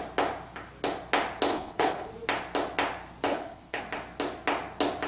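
Chalk tapping and clicking against a chalkboard as someone writes, a quick uneven run of about three sharp taps a second, one for each stroke of the characters.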